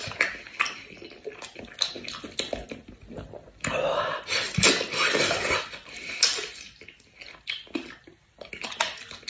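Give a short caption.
Close-miked wet chewing, smacking and sucking as meat is gnawed off a sauced sheep's head bone. The clicks and slurps are irregular.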